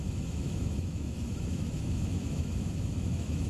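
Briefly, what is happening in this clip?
Steady low roar of an Airbus A380's engines and rushing air, heard inside the passenger cabin during the climb after takeoff.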